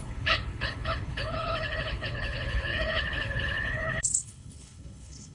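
Domestic cat vocalising faintly: two or three short chirping calls, then one long wavering yowl lasting nearly three seconds.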